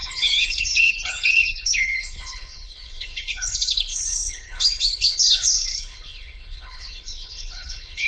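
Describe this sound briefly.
Several songbirds singing over one another in a busy chorus.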